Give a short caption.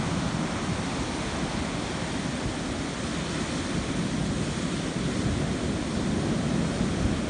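Rough surf breaking and washing up the beach in a steady hiss, with wind rumbling on the microphone.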